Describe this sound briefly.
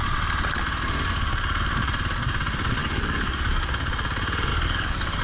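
Dirt bike engine running as the bike is ridden along a trail: a steady, rapid low pulsing with a few brief clicks.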